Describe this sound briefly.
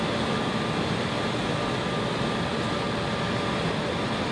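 Steady cabin noise of a J-AIR Embraer 170 in flight on approach, heard from a seat by the wing: a broad rush of airflow and GE CF34 turbofan noise. Two steady tones run through it, a mid-pitched hum and a fainter, higher whine.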